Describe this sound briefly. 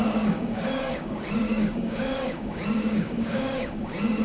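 A 3360 UV flatbed printer printing on acrylic: the print-head carriage shuttles back and forth in a steady, regular, repeating rhythm.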